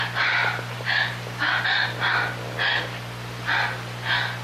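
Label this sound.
breathing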